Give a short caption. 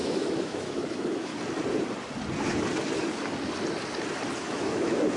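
Wind rushing over the microphone in uneven gusts, with sea waves washing, heard aboard a small passenger ship on the Baltic.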